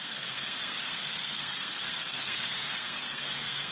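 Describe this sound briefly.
Steady background hiss with a faint low hum, the recording's own room and microphone noise.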